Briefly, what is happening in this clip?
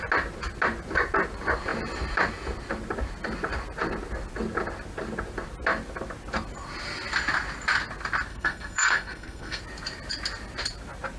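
Screwdriver and screws clicking and tapping against the plastic casing of a Tacx Flux smart trainer as its long cover screws are undone: irregular sharp clicks and small knocks.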